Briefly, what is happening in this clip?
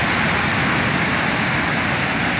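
Steady rush of breaking sea surf mixed with road traffic.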